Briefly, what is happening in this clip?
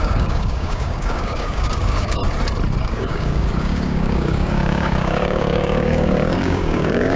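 Riding an Alta Redshift MXR electric dirt bike off-road: heavy wind buffeting and rumble on the rider's camera microphone.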